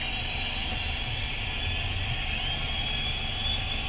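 Steady low rumble of a stationary car's engine idling, heard from inside the cabin through a dash camera. A thin high tone rises and then holds near the end.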